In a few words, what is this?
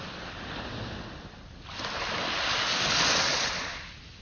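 ocean waves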